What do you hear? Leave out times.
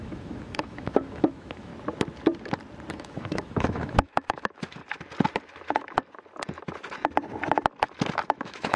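Wind buffeting the microphone of a camera carried on a moving bicycle, mixed with frequent sharp clicks and rattles.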